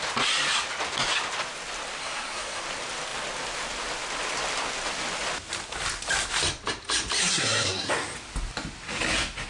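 Repeated scraping strokes of a drywall knife spreading joint compound on drywall. In the second half come irregular knocks and rubbing as drywall sheets are handled and cut.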